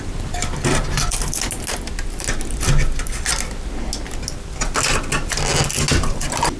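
Light clicks and taps of small plastic pieces and a circuit board being handled on a workbench, with a few louder knocks about two and a half, four and a half and five and a half seconds in.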